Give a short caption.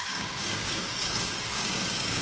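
Cordless drill spinning a 2-inch wire cup brush against rusty steel crate wires, stripping the rust. A steady motor whine runs over harsh scraping, and the brush catches and knocks on the crossing wires.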